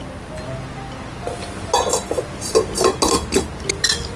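Lids being pressed and snapped onto Stanley stainless steel tumblers. A quick run of clicks and clinks starts about two seconds in.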